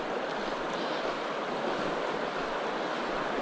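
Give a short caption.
River water rushing steadily.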